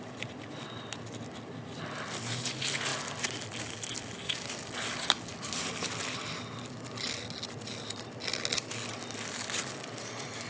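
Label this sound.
stirring stick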